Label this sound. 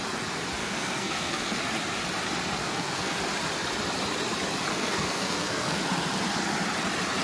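waterfall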